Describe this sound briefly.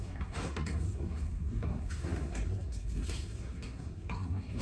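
Spoons clinking and scraping against soup bowls, with slurping and eating noises at a table, over a steady low rumble.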